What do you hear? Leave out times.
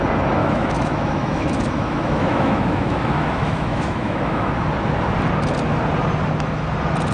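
Steady outdoor rumble of an Airbus A320neo's Pratt & Whitney geared turbofan engines on final approach, blended with a background hum like road traffic, with no distinct events.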